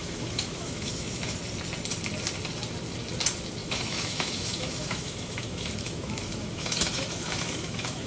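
Thin slices of meat sizzling in a frying pan: a steady hiss with scattered pops and clicks.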